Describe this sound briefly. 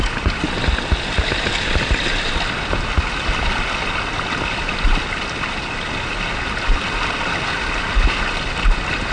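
Steady rush of fast-moving river water around a pontoon boat.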